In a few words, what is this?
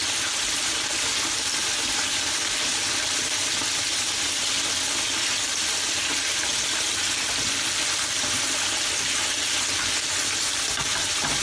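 frying oil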